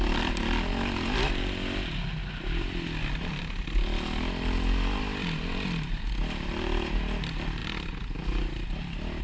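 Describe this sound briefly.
Dirt bike engine ridden hard on a trail, revving up and falling back again and again as the throttle is worked, heard close from a helmet camera.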